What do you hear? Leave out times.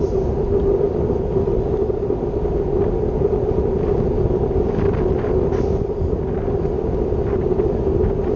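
Steady wind rush and rumble on a bike-mounted action camera's microphone while riding a road bike at about 32–36 km/h.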